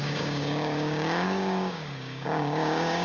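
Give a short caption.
Two rally cars driven hard on a stage, one after the other.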